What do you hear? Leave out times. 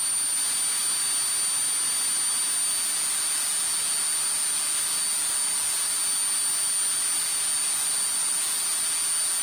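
Aerokontrol Engineering 400 N turbojet engine running: a loud high whine over a rushing hiss.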